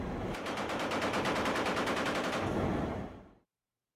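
Machine gun firing one long, rapid burst of about ten rounds a second, fading away shortly before the end.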